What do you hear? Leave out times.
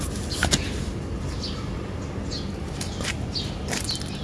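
Small metal hand trowel scraping and tapping compost out of a plastic container into a plastic tray, with soil and dry leaves rustling: irregular scrapes, clicks and knocks.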